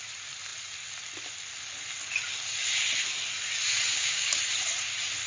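Onions and tomatoes sizzling in hot oil in a metal kadhai as they are fried and stirred with a metal spatula, with a couple of light clicks. The sizzle grows louder about halfway through.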